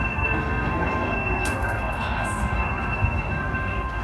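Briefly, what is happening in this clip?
Approaching Union Pacific intermodal train, still some way off: a steady low rumble and hiss, with a few steady high tones over it.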